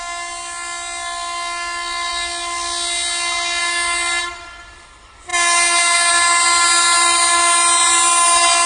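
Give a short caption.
WAP-7 electric locomotive's horn sounding two long blasts as an express train approaches at speed.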